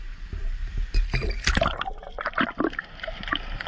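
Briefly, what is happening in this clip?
Wind rumble on a camera above the sea.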